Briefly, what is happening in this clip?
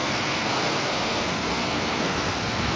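Flash floodwater surging down a street: a loud, steady rush of water noise.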